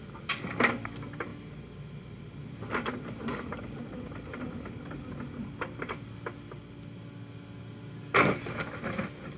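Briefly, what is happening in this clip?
Compact excavator's diesel engine running steadily while its steel bucket scrapes and clatters against rocks, setting stones along a gravel driveway edge.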